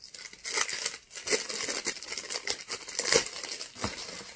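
Tissue paper rustling and crinkling as it is handled and pulled aside, in irregular bursts, the loudest about three and a half seconds in.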